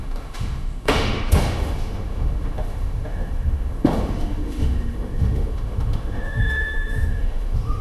Düsseldorf, tanzhaus nrw, small stage, setup
Inside the tanzhaus nrw on the small stage. The sound of a movable, motor driven platform on the small stage while a stage set up.
soundmap nrw - social ambiences and topographic field recordings